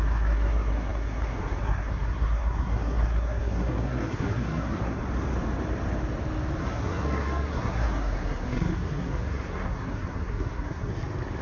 Soundscapes > Urban
Giao Thông Tại Cổng Khu Công Nghiệp Bình Hoà - Trafic Front Of Khu Công Nghiệp
Trafic front of Khu Công Nghiệp Bình Hoà. Record use iPhone Plus 7 Plus smart phone 2025.11.21 14:45
car, motorcycle, road, trafic, trafico, truck